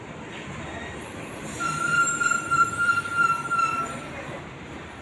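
A high-pitched, steady metallic squeal that starts about two seconds in, lasts about two and a half seconds, then fades, over a constant background hum.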